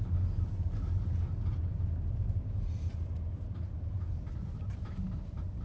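Steady low rumble of a moving motor vehicle's engine and tyres, heard from inside the cabin while driving on a snow-covered road.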